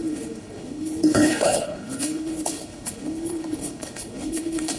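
A pigeon cooing over and over in a low rising-and-falling call. A clatter about one and a half seconds in, and light clicks and scrapes, come from the metal bowl and tart tin as biscuit crumbs are tipped out and pressed down with a silicone spatula.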